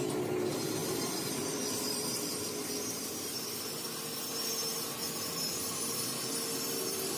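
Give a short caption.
Gravity-feed air spray gun hissing steadily as it sprays paint, with a steady machine hum underneath.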